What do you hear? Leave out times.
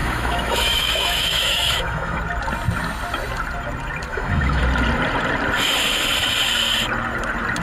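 Underwater scuba breathing through a regulator.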